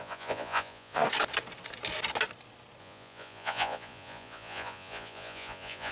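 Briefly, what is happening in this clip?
A rapid, sped-up patter of small clicks, taps and rattles from hands working inside a Sun Ultra 5 computer's metal case, handling the drive cage, cables and a hard drive. It comes in busy spells separated by quieter stretches.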